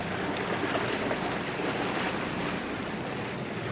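Steady wind and sea noise on a boat under way at slow trolling speed: water rushing and splashing along the hull, with wind on the microphone.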